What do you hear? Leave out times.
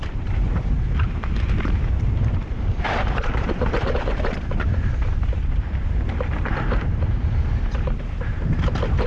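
Wind buffeting a GoPro's microphone during a fast mountain-bike descent, with the bike rattling and clattering over rough trail in quick, irregular knocks.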